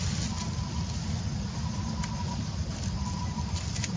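Outdoor ambience with a steady low rumble, and a few sharp crackles of dry leaves and straw, one about two seconds in and a pair near the end.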